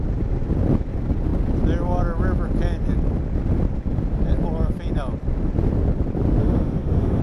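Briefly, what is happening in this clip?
Wind rushing and buffeting over the microphone of a camera mounted on a moving motorcycle at road speed, with the bike's engine running steadily underneath.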